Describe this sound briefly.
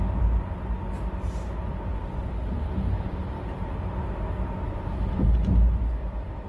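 Narrow-gauge electric train heard from inside the driver's cab while running: a steady rumble of wheels on rail that swells and eases, under a motor hum of a few steady tones.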